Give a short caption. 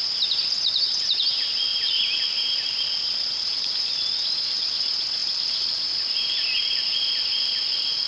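Steady high-pitched drone of insects in summer grass.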